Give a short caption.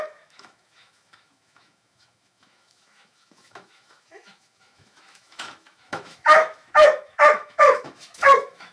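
Dog barking at a bird out of its reach.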